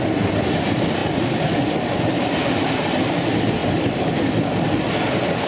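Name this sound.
freight train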